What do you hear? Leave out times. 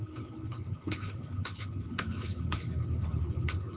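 Eating sounds: a metal spoon tapping and scraping on a plate and sharp clicks of chewing, scattered irregularly, over a steady low rumble.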